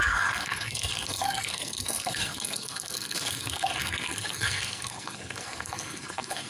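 Shallow rocky creek trickling and gurgling over stones, fading slowly.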